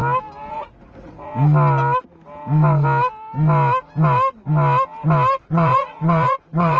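Hand-blown Canada goose call, loud and close: about nine honks, each a low note breaking up into a higher one, coming faster after the first few.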